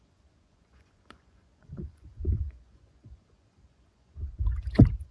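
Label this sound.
water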